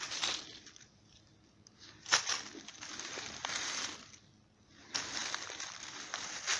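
Dry fallen leaves crackling and rustling as the leaf litter is handled, in three bursts with quiet gaps between, the last and longest running from about four and a half seconds in to the end.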